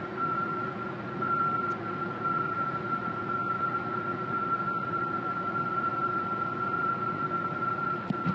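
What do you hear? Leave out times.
A steady mechanical hum with a thin high whine fills the hall.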